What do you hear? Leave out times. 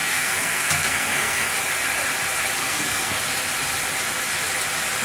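Chopped potato and capsicum sizzling in an aluminium kadhai as they are stir-fried with a metal spatula, a steady hiss with a few light clicks scattered through it.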